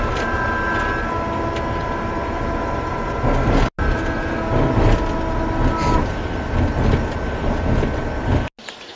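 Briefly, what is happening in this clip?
Steady engine and road noise inside a moving coach.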